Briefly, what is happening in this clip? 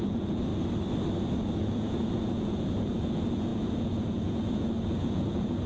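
Small propeller airplane's engine running steadily in cruise, an even, unchanging drone mixed with wind noise.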